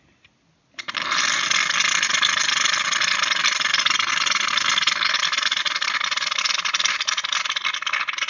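Equate shave foam aerosol can dispensing foam: a steady, crackly hiss that starts suddenly about a second in and keeps going.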